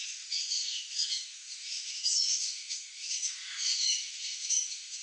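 Birds squawking and chattering: a dense, unbroken run of harsh, high calls.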